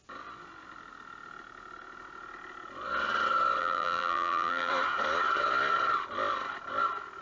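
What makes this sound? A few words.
dirt bike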